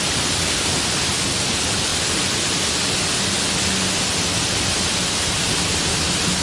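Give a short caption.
Heavy rain falling steadily through trees and onto broad banana leaves, an even, unbroken hiss.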